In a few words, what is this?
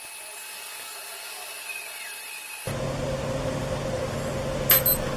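wristwatch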